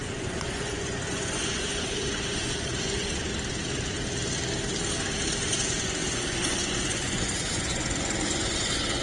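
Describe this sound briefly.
Massey Ferguson 420 tractor's 3.3-litre three-cylinder diesel engine running at a steady speed.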